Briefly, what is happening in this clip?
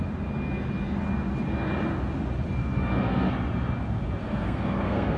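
Twin-engine jet airliner flying overhead.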